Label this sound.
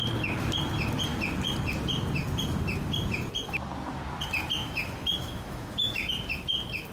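songbird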